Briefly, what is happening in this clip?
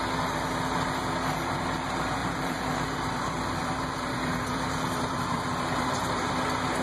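John Deere tractor's diesel engine running steadily, heard from inside the cab while driving.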